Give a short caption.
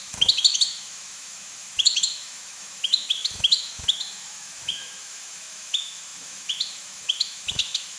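European goldfinches chirping and twittering: short high notes in quick bursts of a few at a time, repeated with short pauses. A few low thumps come with some of the bursts.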